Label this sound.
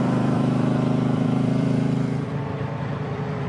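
airboat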